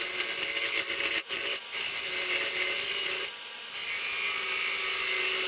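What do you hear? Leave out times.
A turning tool cuts a large bowl of very hard, dried pecan spinning on a wood lathe, making a rough scraping hiss. The hiss breaks off in short gaps as the tool is lifted, over a steady whine from the lathe.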